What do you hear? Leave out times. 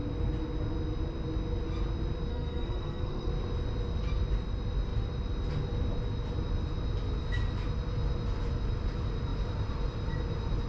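Dubai's Palm Jumeirah monorail running, heard from inside the car: a steady rumble under a constant high whine and a mid hum.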